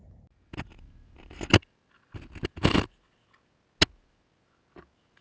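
A string of sharp clicks and scrapes from hands working a model rocket on its launch pad and rod, about six separate sounds with gaps between them.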